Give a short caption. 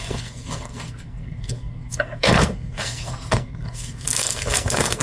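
Cellophane-wrapped pad of scrapbook paper being picked up and handled, its plastic wrapping crinkling and rustling in irregular bursts.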